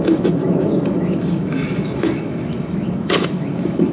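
A screwdriver working in a boat-deck cleat hole, digging at tough cured adhesive sealant. It gives a scatter of sharp metal clicks and knocks, the loudest a little past three seconds in, over a steady low hum.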